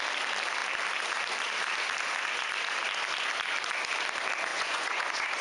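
Audience applauding: many hands clapping in a dense, even stream.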